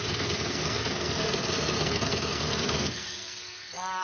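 Cordless reciprocating saw running steadily as it cuts through the metal around an ATM cabinet's lock. It stops about three seconds in, and the motor's high whine falls away as it spins down.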